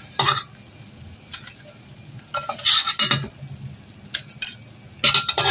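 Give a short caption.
Spatula scraping and knocking against a stainless steel wok in several short bursts, lifting fried fish out of hot oil.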